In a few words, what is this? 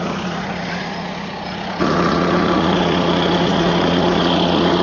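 tractor engine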